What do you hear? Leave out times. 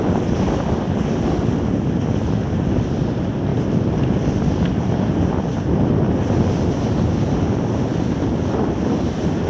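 Steady wind buffeting the microphone on a moving inflatable boat, with water rushing and splashing past.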